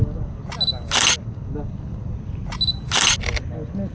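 Sony A7 III camera focusing and firing twice: each time a short high focus-confirmation beep, then the shutter click about a third of a second later. The second time the shutter clicks twice in quick succession.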